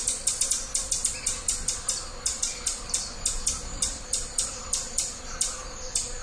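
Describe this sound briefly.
Forest insect chorus: a steady high-pitched drone with faint chirps underneath.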